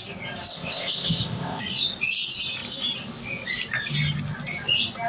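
A cat chewing on a piece of chicken, with quiet, irregular crunching and crackling as it gnaws.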